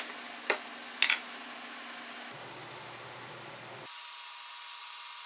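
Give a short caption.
Light, sharp taps of a hammer on an awl, marking drill points on an end-grain cutting board. The taps come in short clusters of one to three, over a steady shop hum.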